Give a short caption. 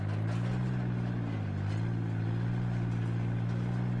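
Old forklift's engine running as it moves a heavy pump jack frame, revving up and dropping back again and again.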